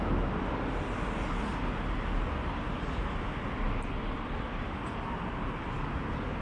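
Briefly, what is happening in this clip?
Steady city street ambience: road traffic going by, with no single sound standing out.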